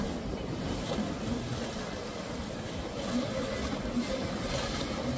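Outboard motor of a center-console boat running at speed, with water rushing and spraying off the hull as it crosses choppy water.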